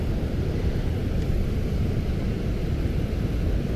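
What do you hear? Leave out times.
A steady, loud rushing roar with no break, heaviest in the low end.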